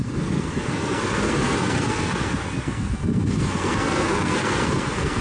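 Small lake waves washing up and breaking on a sandy beach, swelling and easing every few seconds, with wind buffeting the microphone.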